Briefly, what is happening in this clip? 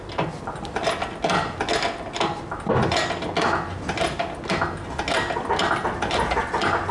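Hand tools and metal parts on an old pickup's engine clicking and rattling in quick bursts while the engine is unhooked for removal.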